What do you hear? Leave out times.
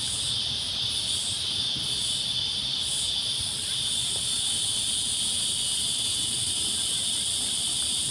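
Insects droning in a steady, shrill, high-pitched chorus that does not let up.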